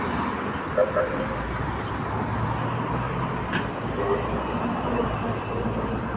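Steady road traffic noise from passing vehicles, with a low rumble, cutting off abruptly near the end.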